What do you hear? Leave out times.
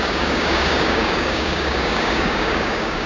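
Heavy rain falling on a moving car's roof and windscreen, mixed with tyre hiss on the wet road, heard from inside the car.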